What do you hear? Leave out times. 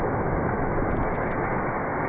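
A felled hardwood log being dragged over the ground and past a stump.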